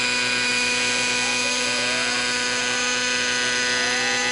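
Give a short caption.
Raptor 50 radio-controlled model helicopter's two-stroke nitro glow engine and rotor running at a steady, high-pitched buzz with no change in speed.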